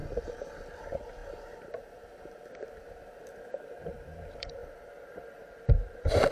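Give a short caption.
Underwater sound.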